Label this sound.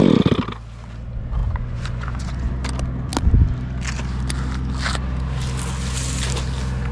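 chainsaw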